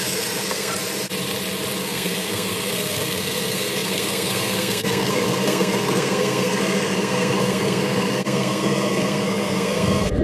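Chicken, onion and potatoes sizzling in a hot wok, with a steady mechanical hum underneath; the sound shifts slightly at a couple of cuts between shots.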